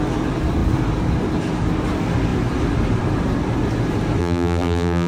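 Uber Boat river bus's engines running with a steady low drone and a steady hum.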